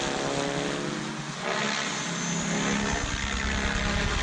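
Electric RC helicopter (Minicopter Diabolo 550) in flight: a steady whine from its rotor and motor, with a brief louder rush about two seconds in.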